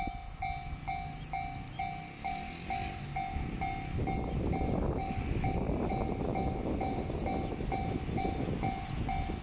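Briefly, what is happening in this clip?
Japanese level-crossing warning bell dinging in a rapid, even rhythm.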